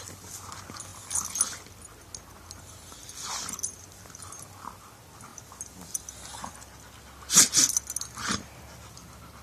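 Dogs play-wrestling, making short scattered noises with open mouths as they mouth at each other; the loudest is a quick cluster of a few sounds about three-quarters of the way through.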